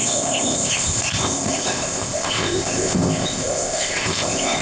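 Outdoor ambience: a steady high-pitched insect drone, with short falling chirps repeating a few times a second. A few sharp clicks come through, the loudest about four seconds in.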